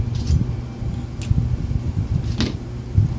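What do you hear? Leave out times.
About six sharp clicks at irregular intervals from a momentary push-button switch being pressed and a 12-volt automotive relay pulling in and dropping out, over a steady low hum. The switch is one that the owner suspects is going bad.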